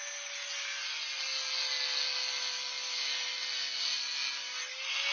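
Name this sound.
angle grinder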